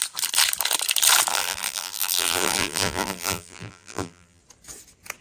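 A trading-card booster pack's wrapper is torn open and crinkled, a dense, loud run of crackles for about four seconds. Then only a few faint ticks are left as the cards are handled.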